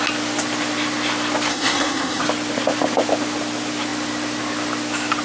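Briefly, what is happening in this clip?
Two cats play-fighting on carpet.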